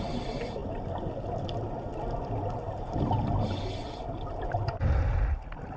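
Underwater sound of scuba divers breathing out through regulators: three bursts of bubbling, gurgling exhaust over a steady low rumble.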